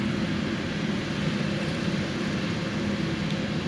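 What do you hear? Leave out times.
Farm machinery running steadily.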